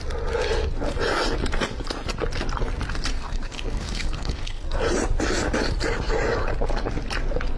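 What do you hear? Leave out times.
Close-miked eating of a fatty fish head: wet chewing, lip smacks and sharp clicks.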